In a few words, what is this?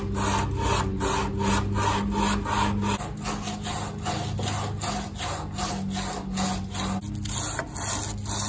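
sandpaper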